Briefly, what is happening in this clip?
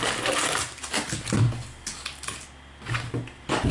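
Sealed trading-card packs being set down and arranged on a mat: a run of light, irregular taps and crinkles.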